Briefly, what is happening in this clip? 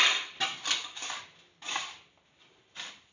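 Gritty scraping and shuffling on a freshly laid sand-cement floor screed as it is worked and levelled by hand, in irregular strokes with occasional knocks.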